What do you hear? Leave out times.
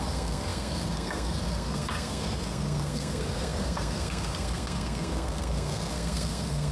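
Fried rice sizzling on a hot griddle plate as a wooden spatula stirs and scrapes it.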